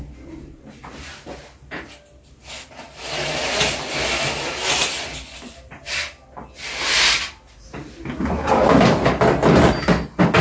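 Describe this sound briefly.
Household tidying sounds.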